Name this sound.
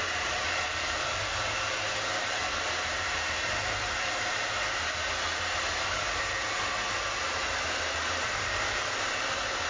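hair dryer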